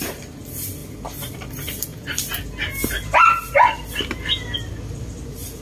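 A dog barking twice in quick succession, about three seconds in.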